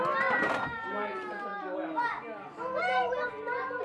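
Young children's high voices calling out and chattering over one another, with adult voices mixed in. The loudest call comes in the first second.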